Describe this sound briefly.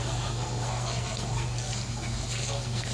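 A dog licking and chewing egg crumbs off a floor: irregular small wet clicks and smacks of tongue and mouth, over a steady low hum.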